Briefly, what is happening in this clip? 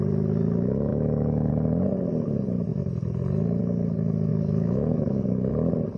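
Nissan Skyline GT-R R33's twin-turbo straight-six running through an HKS Hi-Power exhaust. It cruises at low revs with small rises and falls.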